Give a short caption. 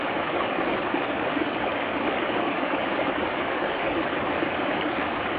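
Small brook waterfall spilling over rocks and splashing into a shallow pool: a steady, even rush of falling water.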